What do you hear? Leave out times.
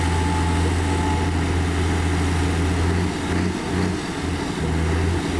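Heavy diesel engine of earthmoving machinery running with a steady low drone that breaks off briefly several times.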